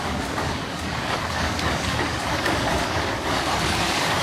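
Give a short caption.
Concrete farm silo collapsing: a continuous rumble of crumbling concrete with scattered cracks, slowly growing louder as the tower tips over and comes down.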